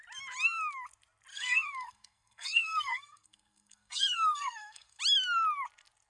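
Kitten mewing over and over: about seven high-pitched mews, roughly one a second, each rising and then falling in pitch.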